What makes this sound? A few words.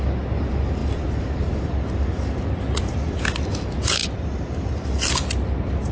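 drain fabric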